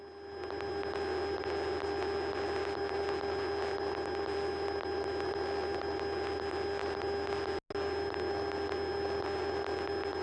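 Electrical noise on a light aircraft's intercom audio feed with no one talking: a steady hum at one pitch, broken by sharp irregular clicks about three times a second. The sound cuts out completely for an instant about seven and a half seconds in.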